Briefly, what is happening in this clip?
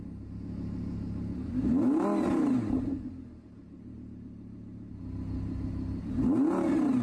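Audi R8's 5.2-litre V10 breathing through a Rev9 titanium exhaust, idling and free-revved while parked.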